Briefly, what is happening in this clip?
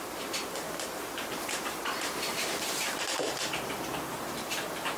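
A kitten moving about behind a couch pillow: scattered soft clicks and rustles of claws on fabric.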